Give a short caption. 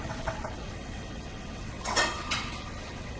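Metal bowls and utensils clinking and clattering in three short bursts, each with a brief ringing note.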